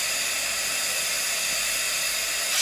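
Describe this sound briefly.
Ivatt Class 2MT 2-6-2T steam tank locomotive hissing steam steadily.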